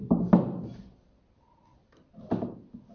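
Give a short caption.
Books being handled and set down on a bookshelf: irregular paper rustling with a few soft knocks and thumps.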